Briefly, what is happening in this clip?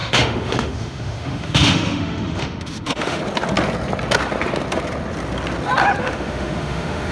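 Skateboards on concrete: repeated sharp clacks of boards popping and landing, with wheels rolling between them.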